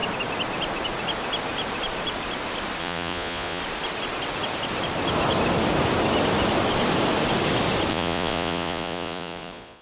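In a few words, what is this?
ocean surf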